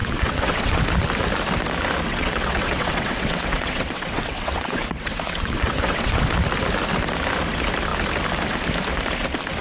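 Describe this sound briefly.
Rain and hail falling on the lake water and the kayak: a steady hiss of drops with a few sharp taps scattered through it.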